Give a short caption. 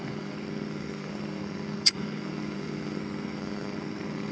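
Five sharp computer-mouse clicks at irregular intervals over a steady low hum.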